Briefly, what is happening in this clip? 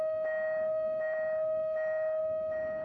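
Railway level-crossing warning signal sounding as the crossing is activated for an approaching train.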